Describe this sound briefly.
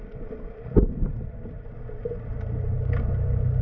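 Underwater sound through an action camera: muffled water noise with the steady hum of a boat motor carried through the water, and a few short knocks.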